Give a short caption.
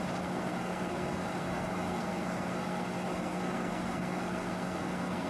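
Steady low machine hum that holds one pitch and does not change.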